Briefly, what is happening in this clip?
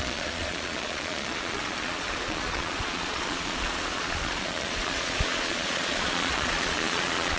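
Stream water rushing down a cobbled stone spillway and small cascades.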